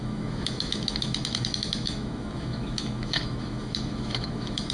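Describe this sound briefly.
Vintage Shakespeare 2052 worm-gear spinning reel being worked by hand: its mechanism clicks rapidly in runs as the handle is turned.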